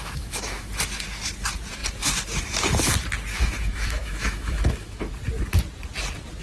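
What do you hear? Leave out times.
Packaging being unwrapped by hand: irregular tearing and crinkling, with scattered sharp clicks and knocks.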